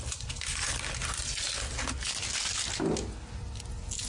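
Blue painter's tape crinkling and crackling as it is pressed and smoothed by hand into the groove inside a chrome wheel barrel. The sound is an irregular run of rustles and small crackles.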